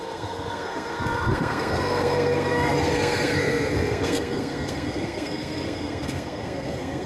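A vehicle or machine engine hum that swells to a peak about two and a half seconds in and then fades.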